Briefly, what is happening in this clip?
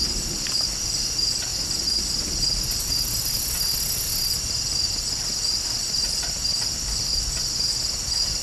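Crickets chirping in a steady, fast-pulsing chorus.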